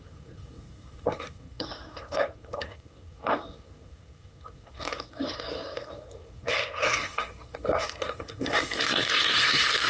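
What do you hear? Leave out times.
Close-up chewing and crunching of a chocolate bar, with its wrapper crinkling, in a small room.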